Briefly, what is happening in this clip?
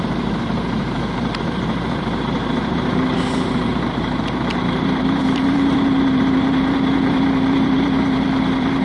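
A motor vehicle engine running steadily.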